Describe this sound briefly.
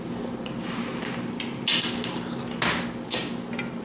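Crab and shrimp shells being cracked and peeled by hand, with chewing: scattered sharp crackles and clicks.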